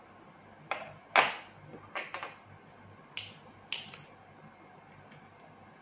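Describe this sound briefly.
Small metal dental pliers and wire being handled and set down on a wooden table: about eight short, sharp clicks and taps.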